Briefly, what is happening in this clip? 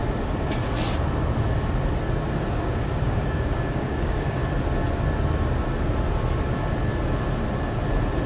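Steady low mechanical drone of an engine running.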